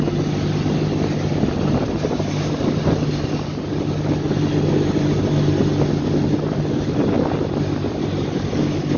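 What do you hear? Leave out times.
Boat's outboard motor running at a steady speed underway, with a hiss of water and wind over it.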